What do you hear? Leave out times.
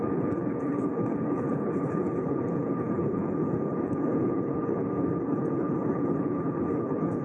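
Airbus A320 in flight heard inside the cabin: a steady, even roar of engines and airflow, with two steady whining tones riding on it, one higher and one lower.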